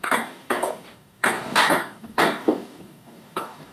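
Table tennis rally: the celluloid-type ball clicking off paddles and the table, about eight sharp hits at an uneven pace, a few close together.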